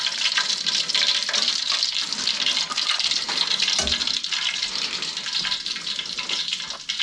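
Hot frying oil in a skillet sizzling and crackling steadily just after a breaded cutlet has come out of it, with a single light knock about three and a half seconds in.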